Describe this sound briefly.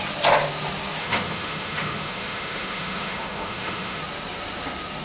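KONE MonoSpace traction elevator ride.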